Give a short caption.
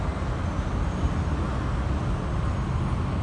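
A vehicle engine running with a steady low rumble that holds unchanged throughout.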